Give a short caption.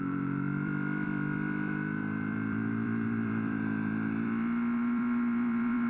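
Aprilia Falco's V-twin engine heard from a camera mounted on the bike at speed, its note slowly rising and falling as the rider works the throttle through the bends, with rushing wind.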